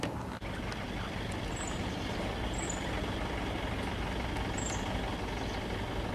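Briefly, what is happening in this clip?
Stopped vehicles' engines idling steadily, a jeep and a Mitsubishi Canter truck among them.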